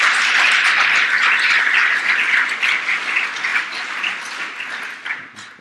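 Audience applauding: dense clapping that thins out and fades away near the end.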